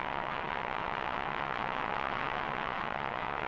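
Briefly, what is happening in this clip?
Steady crowd noise from a boxing arena, an even wash of sound without distinct shouts or blows.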